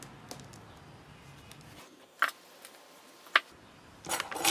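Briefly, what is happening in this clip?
Hand-building handling sounds on a leather-hard clay form.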